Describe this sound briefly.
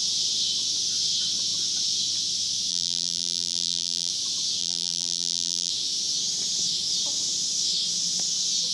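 Cicadas singing in a steady, unbroken high-pitched chorus, with a few soft chicken clucks now and then.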